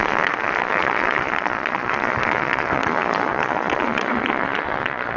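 A congregation applauding, many people clapping together steadily.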